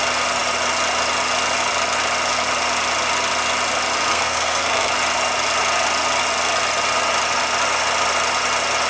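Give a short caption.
16mm film projector running: a steady, unchanging mechanical hum with hiss. The film itself is silent, so the steam locomotive on screen is not heard.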